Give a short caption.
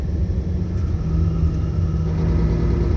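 Mercedes-Benz Citaro O530 city bus engine running, heard from inside the bus as a steady low rumble, its engine note shifting to a new pitch a few times.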